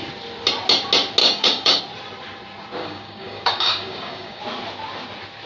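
A ladle clinking against the pot of sambar as it is stirred: a quick run of about six sharp knocks, then one or two more a couple of seconds later.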